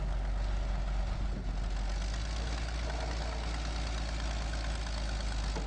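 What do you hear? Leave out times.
Caterpillar 988 wheel loader's diesel engine running hard and steady.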